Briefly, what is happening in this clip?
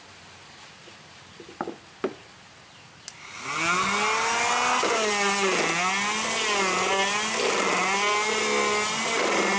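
A couple of clicks.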